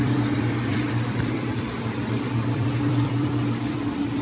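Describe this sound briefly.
Steady low mechanical hum that swells and fades slowly, with a few faint clicks.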